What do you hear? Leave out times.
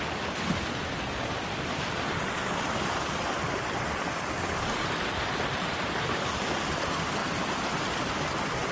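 Shallow, partly iced mountain stream rushing steadily over rocks.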